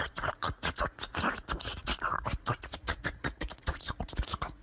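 A small dog chewing and biting into a slice of watermelon close to the microphone, making rapid, irregular wet crunching.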